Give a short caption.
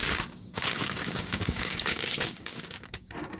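Packing tape and cardboard flaps being torn open by hand, with paper rustling and crinkling.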